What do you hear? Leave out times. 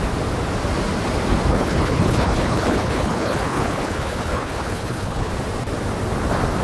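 Waves breaking on a lakeshore with wind.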